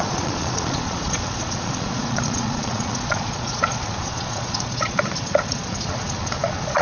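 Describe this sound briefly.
Processed shallot, onion, ginger and garlic paste sizzling as it fries in hot canola oil in a large aluminium wok.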